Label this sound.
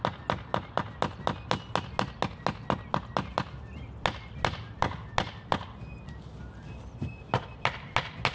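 tent stake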